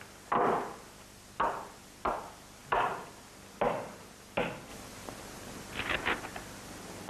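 Wood being struck by a tool: six heavy blows at uneven intervals, each ringing briefly, then a few lighter knocks near the end.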